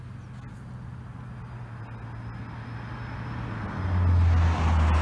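A motor vehicle passing by: a low engine hum with tyre noise that builds gradually, is loudest about three and a half to four and a half seconds in, then begins to fade.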